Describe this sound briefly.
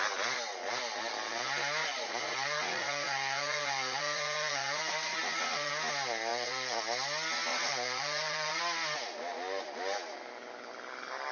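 Chainsaw engine running at high revs as it cuts through a dead coconut palm trunk, its pitch sagging and recovering as the chain bites. Later it revs up and down a few times.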